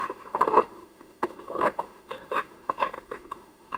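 Scissors snipping through a folded strip of construction paper: a faint series of short, crisp cuts, about a dozen.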